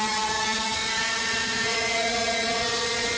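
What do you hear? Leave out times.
A supercharged 50cc two-stroke engine on methanol-nitromethane fuel, running hard at about 14,000 rpm with a high, steady buzzing note.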